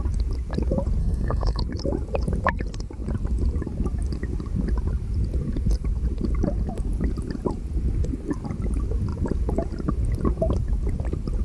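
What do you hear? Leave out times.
Stream current heard underwater: a steady, mostly low rumble of rushing water with gurgling and many scattered small clicks and ticks.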